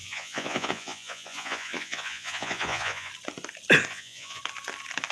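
Irregular crunching and crackling of footsteps on a wet dirt path, with a dog giving one short, loud bark about three and a half seconds in.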